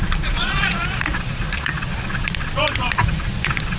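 Football being kicked in play: several sharp knocks, the loudest near the middle and near the end, among faint shouts from players. A low wind rumble on the microphone runs underneath.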